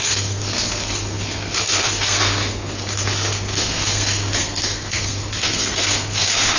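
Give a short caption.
Brown paper takeaway bag being torn open and unpacked by hand: uneven crinkling and rustling of the paper.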